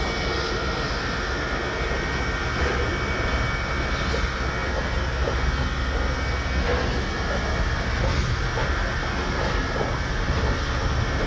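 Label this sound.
train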